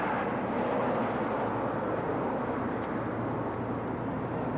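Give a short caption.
Street traffic.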